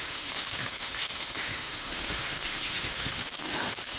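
Forest ambience: a steady hiss with many small, irregular clicks and crackles scattered through it.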